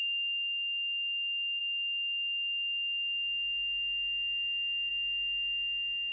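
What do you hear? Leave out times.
A steady high-pitched ringing tone, like ringing ears after an explosion, follows the blast of the bullet.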